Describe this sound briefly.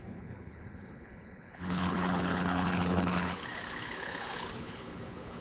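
Jet engines running in a string of short clips. The loudest stretch.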